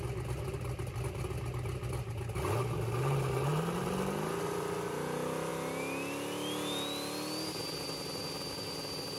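Turbocharged 364-cubic-inch small-block Chevrolet V8 with a Forced Inductions GTR 102 turbo, revved up and held while the turbo spools, the turbo just singing: a high whine climbs and then holds steady over the engine. Near the end the throttle closes, the engine drops off and the turbo whine winds down.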